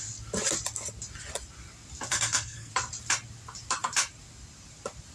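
Irregular clicks and clinks of a tablespoon and plastic spice containers being handled while dry seasoning is measured into a plastic bowl, about ten sharp taps in all, bunched twice near the middle.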